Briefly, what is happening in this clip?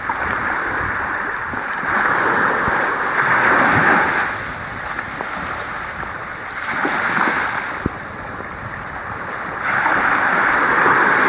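A small boat's outboard motor running steadily with water rushing past.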